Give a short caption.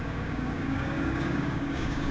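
Mercedes-Benz Citaro city bus's engine running steadily at a standstill, with a few short clicks.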